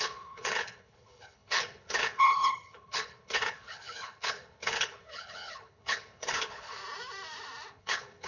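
Hydraulic floor jack pumped by hand to raise a lower control arm and compress an uninflated air bag: a run of sharp clanks and creaks about two a second, some with a brief squeak. A short steady hiss about six and a half seconds in.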